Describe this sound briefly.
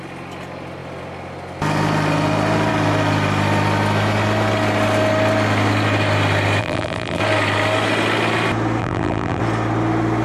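Ventrac compact tractor running steadily while it drives a power rake through loose soil, with a steady high whine over the engine.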